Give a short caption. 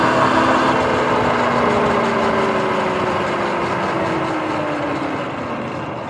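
Sur-Ron X electric dirt bike's motor whining as it rides, the whine rising and falling in pitch several times with speed, over steady wind and road noise.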